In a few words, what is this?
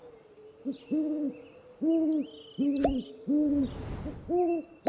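owl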